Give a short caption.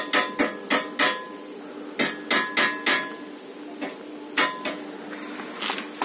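Sharp taps and knocks on a motorcycle's rear luggage rack.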